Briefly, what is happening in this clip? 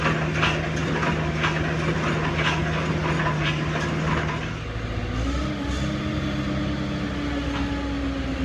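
Watson 1100 foundation drill rig running steadily under load while its auger drills into hard limestone.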